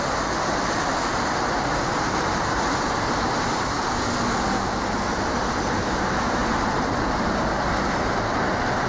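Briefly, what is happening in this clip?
City street traffic on rain-wet roads: a steady hiss of tyres on wet asphalt.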